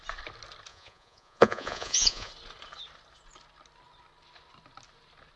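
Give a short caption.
Hen common pheasant pecking at seed in a wicker feeding basket: irregular tapping and rustling of seeds and shells.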